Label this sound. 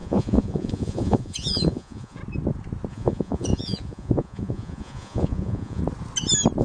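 gull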